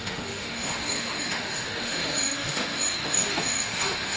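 Queensland Rail PB15 class 4-6-0 steam locomotive hissing steam, with a sharp click roughly every second. A high, pulsing chirp about three times a second runs through it.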